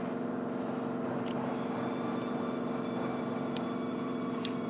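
A steady machine hum at one fixed pitch, like a motor running, holding an even level throughout. A few light metallic clicks come over it from the brake shoe parts being handled.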